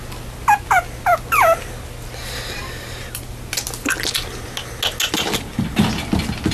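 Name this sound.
puppy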